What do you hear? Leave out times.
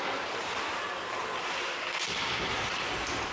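Ice hockey play: skate blades scraping the ice and sticks clacking on the puck and each other.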